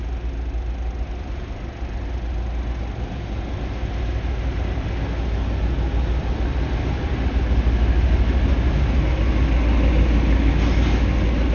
Maribor, Studenci station - train engines
train engine ideling, freight train is passing by
Maribor, Slovenia, 30 May